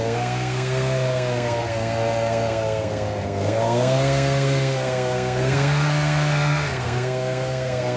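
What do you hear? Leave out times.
Snowmobile engine running, its pitch rising and falling as the throttle is opened and eased.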